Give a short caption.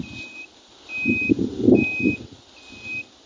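Handheld GILDA RADAR long-range locator beeping.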